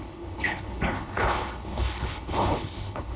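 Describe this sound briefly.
Mostly a quiet room.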